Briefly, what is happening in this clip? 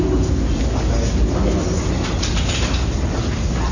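Steady low rumble inside a rock tunnel in Hoover Dam, with a tour group's voices murmuring and their footsteps.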